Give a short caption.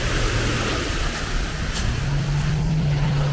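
Small waves breaking and washing up the sandy shore, with wind on the microphone. A low hum runs underneath and shifts pitch a few times.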